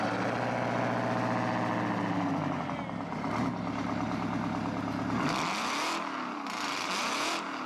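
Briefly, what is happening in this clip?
Loud hot rod engine with open exhaust, revved again and again, its pitch rising and falling with each blip. After a brief dip it builds up and revs again.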